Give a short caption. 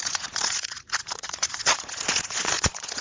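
A foil trading-card pack wrapper crinkling and crackling as it is opened.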